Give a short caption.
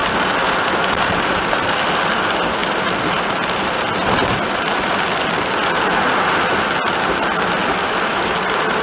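Steady heavy rain on a moving kei van, heard inside the cabin: rain on the windshield and roof mixed with tyres running on the wet road.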